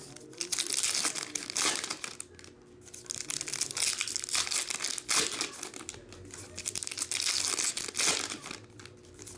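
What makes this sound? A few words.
card pack wrapper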